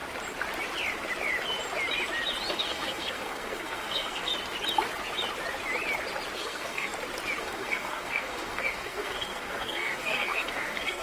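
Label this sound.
stream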